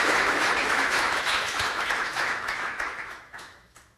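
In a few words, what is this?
audience applause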